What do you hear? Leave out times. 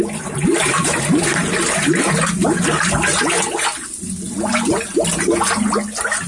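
Water gurgling and bubbling in the open expansion tank of a water radiator heating system as the system fills, with dense bubbling over a steady low hum. The bubbling eases briefly a few times.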